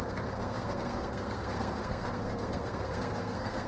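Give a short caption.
A siren wailing.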